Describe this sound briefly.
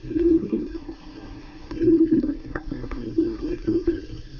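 Muffled underwater sound picked up by a camera held below the surface while snorkeling: water swishing and gurgling in uneven surges over a low rumble.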